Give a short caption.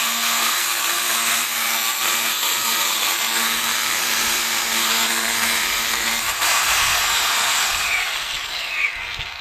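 Angle grinder fitted with a cutting disc made of two stacked sandpaper discs, running at full speed as it cuts through a PVC pipe, which it cuts smoothly.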